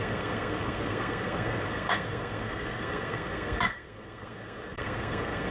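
Steady background noise with two sharp clinks, about two and four seconds in, as chicken is worked in flour on a china plate. The steady noise dips for about a second after the second clink.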